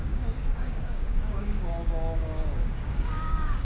慈濟醫院, Hualien City - Outside the hospital
Outside the hospital, Birds sound, Traffic Sound, Environmental sounds
Please turn up the volume
Binaural recordings, Zoom H4n+ Soundman OKM II